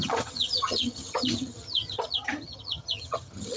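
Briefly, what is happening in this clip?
Chickens peeping and clucking.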